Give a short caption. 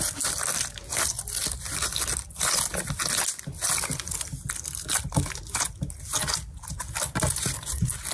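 Hands squeezing and kneading a thick blue slime, which gives irregular sticky crackles and pops.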